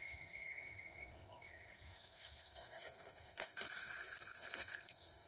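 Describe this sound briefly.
Steady high-pitched drone of insects.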